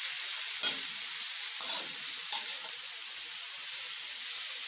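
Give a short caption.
Water spinach sizzling as it is stir-fried in a wok, with a metal spatula scraping and knocking against the pan.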